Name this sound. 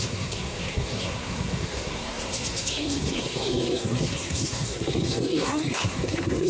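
pigeon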